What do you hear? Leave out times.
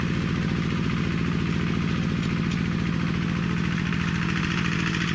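Engine of a homemade four-wheel-drive minitractor built from a walk-behind tractor, running steadily under load as it drags cultivator tines through wet soil.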